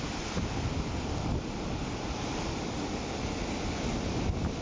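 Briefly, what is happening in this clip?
Ocean surf breaking and washing up the beach in a continuous rushing hiss, with wind buffeting the microphone as a low rumble.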